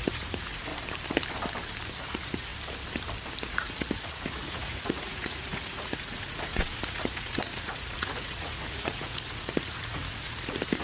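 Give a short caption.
Steady rain falling, with many single drops ticking close by through the hiss.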